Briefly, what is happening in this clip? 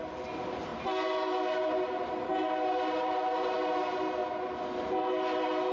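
Diesel locomotive air horn blowing a chord of several notes in a series of long blasts.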